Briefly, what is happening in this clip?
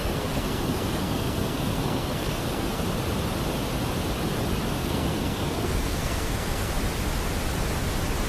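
Pink noise test signal, steady and loud.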